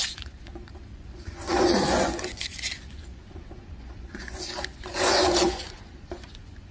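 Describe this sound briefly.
Tape being peeled off a car's painted hood: irregular short scrapes and rustles.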